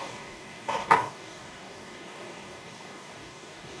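A soft brushing sound at the start, then two quick hard clacks about a second in, like a plastic hairbrush being set down on a bathroom counter; after that only faint room hiss.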